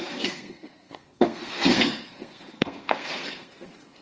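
Metal parts clattering and scraping in three bursts, with a single sharp click between the second and third.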